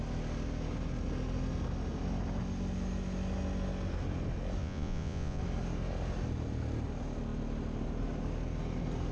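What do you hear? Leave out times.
Honda ATV's single-cylinder engine running as it is ridden along a dirt trail, its pitch rising and falling with the throttle.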